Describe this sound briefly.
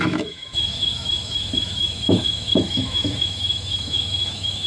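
Steady high-pitched insect chirring with a fast pulsing texture, over scattered clicks and scrapes of a metal spoon against clay pots as batter is stirred and flour is mixed.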